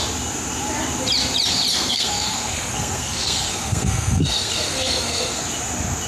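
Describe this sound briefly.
Birds chirping in short repeated bursts over a steady high hiss of outdoor background noise.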